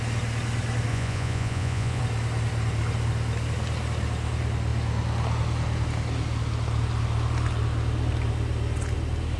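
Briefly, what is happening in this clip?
2008 Pontiac G8 GT's 6.0-litre L76 V8 idling steadily through a Magnaflow cat-back exhaust with a low, even tone and no revving.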